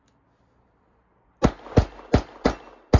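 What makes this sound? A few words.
revolver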